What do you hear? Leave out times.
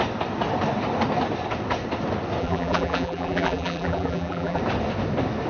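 Alishan Forest Railway narrow-gauge train running, its wheels clacking over the rail joints over a steady rumble and rattle of the carriage.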